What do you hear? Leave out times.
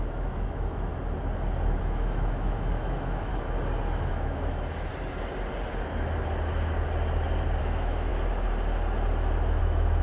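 Northern class 158 diesel multiple unit arriving along a platform and slowing, its diesel engines giving a steady low drone that grows louder as the train comes alongside.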